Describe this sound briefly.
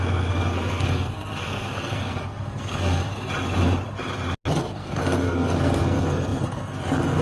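Wood lathe running with a steady motor hum while a hand-held flat chisel cuts the spinning wood, the rough cutting noise swelling and fading with each pass of the tool.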